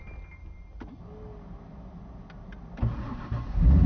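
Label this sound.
car engine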